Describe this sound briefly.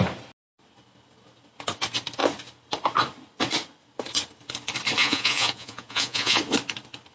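Irregular clicks, taps and rustling of hands handling plastic dishware in the rack and the detergent dispenser in a tabletop dishwasher's door.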